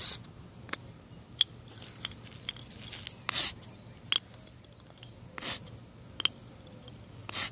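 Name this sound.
chalk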